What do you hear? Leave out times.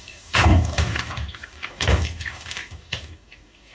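Hands pressing and rubbing a large water-filled balloon packed with Orbeez water beads, making wet squishing and sloshing as the beads and water shift inside. The handling is irregular.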